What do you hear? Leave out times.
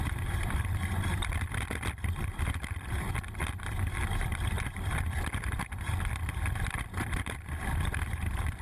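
Wind rumbling steadily on a handlebar-mounted GoPro's microphone as a bicycle rides along a city road, mixed with tyre-on-road noise. Frequent small knocks, typical of the bike and camera mount jolting over bumps, come through it.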